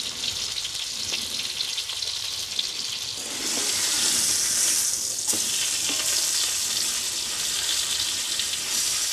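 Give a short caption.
Steak searing in butter in a hot cast-iron skillet.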